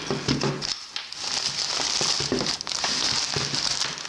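Rustling and crinkling of a fabric drawstring tripod pouch being handled and opened, with short clicks and light knocks against a wooden table.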